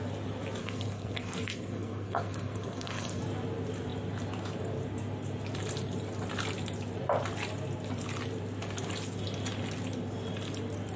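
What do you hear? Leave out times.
A hand squishing and kneading raw chicken pieces in a wet yogurt-and-spice marinade: faint wet squelching.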